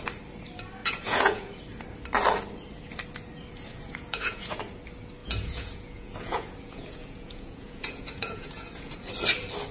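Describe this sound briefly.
Coconut-shell ladle stirring thick mango curry in a clay pot. It makes a run of soft, irregular scraping strokes against the pot wall.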